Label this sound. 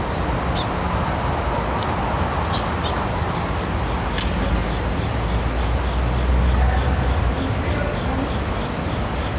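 insects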